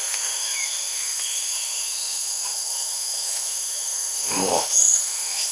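Steady insect chorus, several high shrill tones holding level without a break. About four and a half seconds in there is a brief sound from a man's voice.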